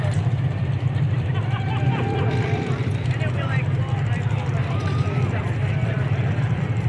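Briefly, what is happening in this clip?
Engines of several front-wheel-drive stock cars running together in a bump-and-run race, a loud steady low drone, with faint indistinct voices over it.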